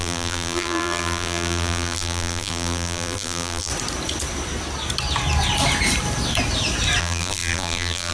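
Chickens clucking, a run of short falling calls starting about five seconds in, over faint scattered clicks.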